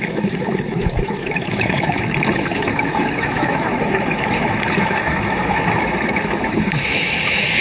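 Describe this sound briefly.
Underwater recording.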